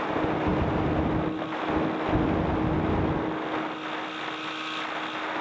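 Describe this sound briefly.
Light aircraft's engine and propeller droning steadily in flight, with wind rushing over the microphone in uneven surges.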